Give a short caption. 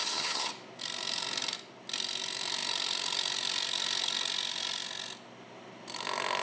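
Turning tool cutting the spinning rectangular mahogany blank on a wood lathe: a rough, interrupted cut as the tool meets wood and air in turn past the centre of the blank. The cutting noise drops away briefly several times where the tool comes off the wood, while the lathe keeps running.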